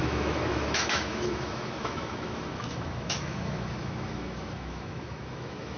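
Hammer tapping the dust seal into a motorcycle front wheel hub: two quick taps about a second in and one more a couple of seconds later, over a steady low background rumble.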